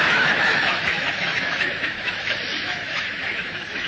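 An audience laughing and chuckling together, the laughter slowly dying away.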